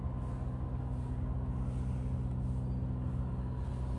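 Electric fan running with a steady low motor hum.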